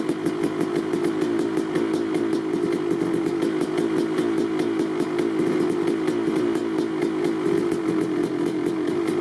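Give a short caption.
Cold start of a KTM SX 250 single-cylinder two-stroke engine breathing through a Pro Circuit R-304 stainless shorty silencer.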